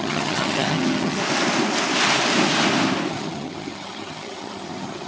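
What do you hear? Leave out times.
Small sea waves breaking and washing up a sandy beach.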